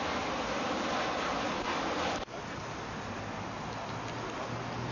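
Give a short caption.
Loud, steady roar of a low-flying Airbus A320 jet airliner on approach with its landing gear down.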